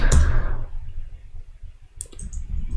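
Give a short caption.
Computer keyboard keys being typed.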